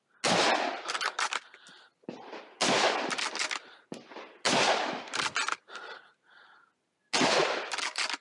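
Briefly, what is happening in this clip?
A Ruger American Ranch bolt-action rifle in .223 firing a string of shots.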